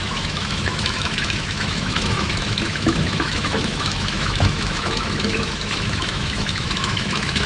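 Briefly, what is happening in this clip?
Steady splash of a small waterfall pouring from a wall spout into a koi pond, with a few brief knocks and scrapes as the aerator pump is handled and lifted out.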